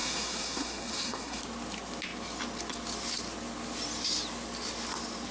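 A few sharp little clicks and faint rustles of alligator clips and hookup wires being handled and clipped on, over a steady low background hum.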